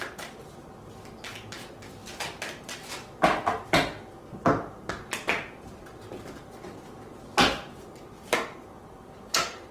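Tarot cards being handled and a card drawn and laid down: a string of about seven irregular soft slaps and taps, the sharpest about four seconds in and again near the end.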